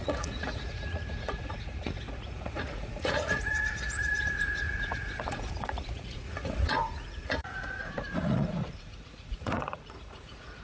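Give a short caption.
Chickens clucking, with a few drawn-out calls, over small clicks and taps of food being handled. Two sharp knocks stand out.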